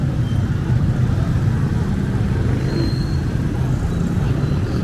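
Street traffic: a steady low drone of small engines from motorcycles and motorized tricycles on the road close by.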